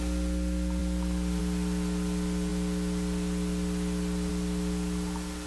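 Steady electrical mains hum, a low hum with a few higher tones above it, picked up inductively by a telephone pickup coil clipped to a sound-powered telephone's receiver. It swells about half a second in and dips near the end.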